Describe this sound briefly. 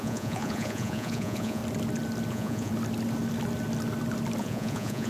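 Electric trolling motor on a kayak running at a steady speed, a constant even hum.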